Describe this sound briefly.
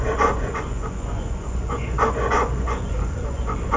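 Dog panting in a steady rhythm of short breaths.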